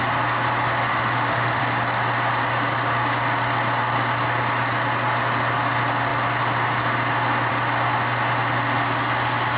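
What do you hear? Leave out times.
Metal lathe running steadily through a long facing cut on a steel part, its motor and drive giving a constant hum with a thin high whine over the cutting noise.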